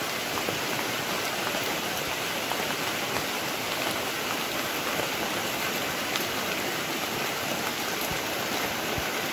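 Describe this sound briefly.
Rain falling steadily on the broad leaves of banana plants, an even unbroken hiss with faint scattered drop ticks.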